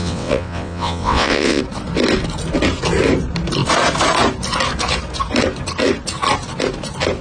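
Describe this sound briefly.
Hard clear ice chunks being bitten and chewed.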